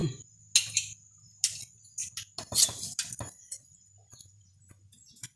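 Metal spoon and slotted spoon clicking and clinking in a run of sharp, irregular knocks as boiled pamonhas are lifted out and set down on a woven sieve.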